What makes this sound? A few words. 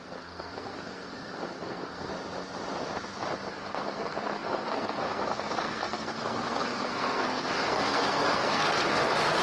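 wind noise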